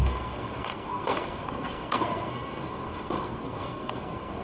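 Tennis rally: racket strokes on the ball about once a second, with fainter ball bounces between, over a steady crowd hush.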